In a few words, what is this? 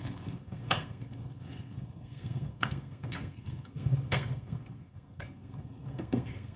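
pot and ladle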